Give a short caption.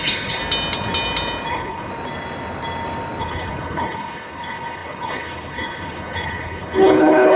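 EMD SD40-2W diesel locomotive's air horn sounding long blasts as the freight approaches.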